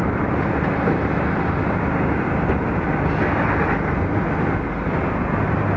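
Steady rumble of city street traffic heard through an action camera's microphone, with a brief brighter hiss about three seconds in.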